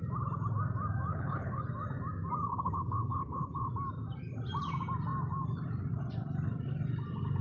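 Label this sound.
bird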